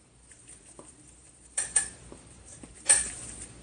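A metal fork clinking and scraping against a plastic seasoning shaker and a plastic tub while working taco seasoning out of the shaker. There are two quick clinks just before two seconds in and a sharper clatter about three seconds in.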